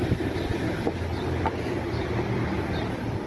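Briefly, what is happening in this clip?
Steady low rumbling background noise, with a few faint knocks of a power polisher and pad being handled.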